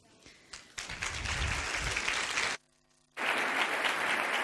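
Audience applauding, starting about a second in. The clapping breaks off for about half a second near the middle, then resumes.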